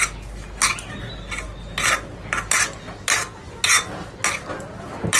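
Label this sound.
spoons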